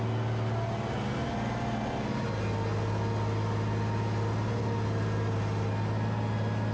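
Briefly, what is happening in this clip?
International Harvester 1466 tractor's turbocharged six-cylinder diesel running steadily while pulling a moldboard plow, heard from inside the cab.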